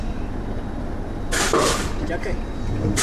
Halmanli, bulgaria - train stop
2 x dpa 6060.
3 July 2022, 22:33